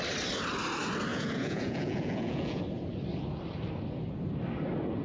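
Blue Impulse Kawasaki T-4 jet trainer passing close overhead at high power after takeoff. Its turbofan whine sweeps down in pitch as it goes by about half a second in, then settles into a loud steady rumble as it climbs away.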